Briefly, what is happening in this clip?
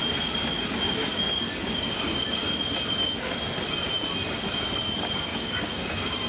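Loaded coal hopper cars of a freight train rolling past, a steady rumble of steel wheels on rail.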